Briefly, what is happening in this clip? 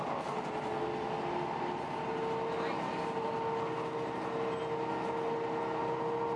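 City bus running, heard from inside the passenger cabin: a steady drone of engine and road noise.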